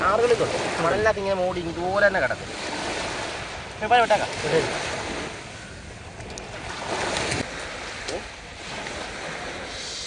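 Small waves washing up on a sandy shore in a steady rush, with wind buffeting the microphone.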